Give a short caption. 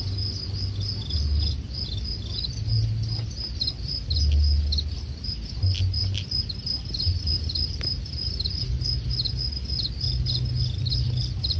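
A chorus of many farmed black field crickets chirping, a dense high-pitched rapid pulsing that never lets up. Irregular low bumps and rumble sit underneath it.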